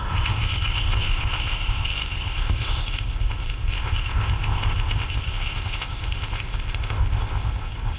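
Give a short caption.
Dog scooter rolling along a trail behind two harnessed dogs: a steady crackling hiss of the tyres on the ground with small ticks, over a low wind rumble on the microphone.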